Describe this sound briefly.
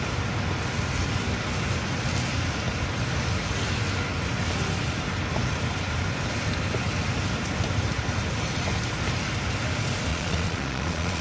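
A steady low rumbling noise that holds even throughout, with no distinct knocks or scrapes standing out.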